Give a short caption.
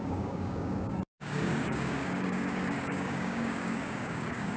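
Steady running noise inside a crowded light-rail train car in motion, with a faint whine above the rumble.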